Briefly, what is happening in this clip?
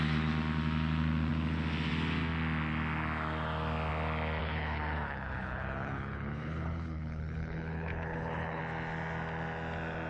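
Paramotor engine and propeller running steadily.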